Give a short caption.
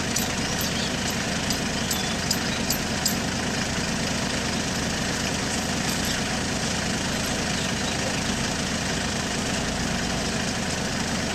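Tractor engine idling steadily.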